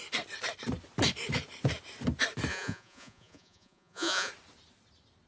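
A boy's voice panting hard in about eight quick breaths, then one short gasp. Near the end comes a short, steady muffled hum from a girl gagged by a bamboo muzzle.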